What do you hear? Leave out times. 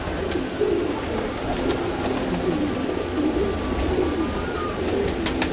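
Domestic pigeons cooing repeatedly.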